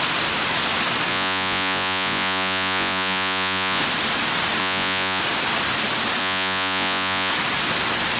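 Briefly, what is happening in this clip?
Stream water rushing steadily over a rocky cascade.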